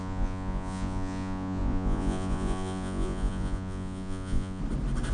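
Drawing pencil scratching softly on paper as strokes are laid down, a faint, steady scratch.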